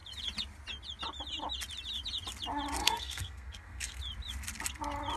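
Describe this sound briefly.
Polish tolbunt chicks peeping rapidly and almost without pause.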